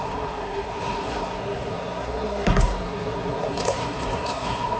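A steady two-tone electrical hum runs throughout. About halfway through there is a single dull thump, followed by a few light clicks.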